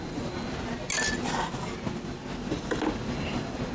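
Two light clinks of a kitchen utensil against dishes or a glass jar, about a second in and again about three seconds in, over quiet room noise.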